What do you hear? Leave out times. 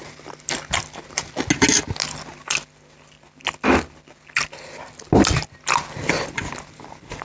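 Close-miked eating sounds of a man eating rice and fatty pork curry with his hand: chewing and wet mouth clicks in irregular bursts.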